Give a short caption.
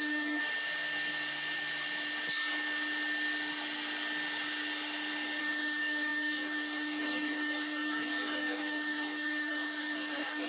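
CNC router spindle running at high speed with its bit cutting a PVC board, a steady two-tone whine over cutting noise.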